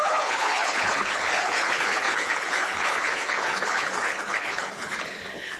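Audience applauding, with a few brief voices calling out in the first second or so. The clapping thins out toward the end.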